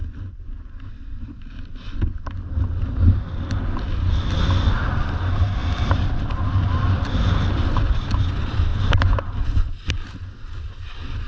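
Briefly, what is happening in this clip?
Skis hissing and scraping through snow on a steep descent, under a steady low rumble of wind on the microphone.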